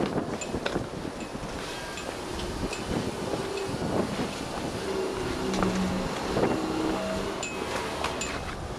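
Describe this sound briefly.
Wind buffeting a handheld camera's microphone, with scattered clicks of handling noise as the camera is carried along.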